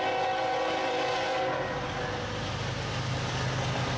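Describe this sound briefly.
Approaching NS GE ES44AC diesel locomotive sounding its horn in the grade-crossing pattern: long, long, short, long. The last long blast runs on as the locomotive reaches the camera. Under the horn, the low rumble of the freight's engines grows steadily louder.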